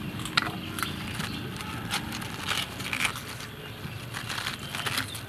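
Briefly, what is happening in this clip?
Head of green cabbage being pried apart by hand, its crisp leaves crackling, snapping and squeaking in many short, irregular crackles.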